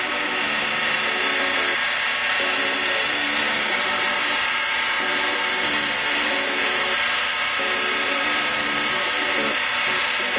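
Mini lathe running steadily, its motor and gear train giving an even whine and hiss, while a wooden dowel with high-luster polishing compound is pressed against the spinning aluminum bar.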